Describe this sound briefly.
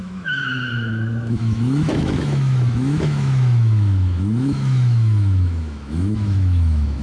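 Modified car engines revving hard in repeated quick blips.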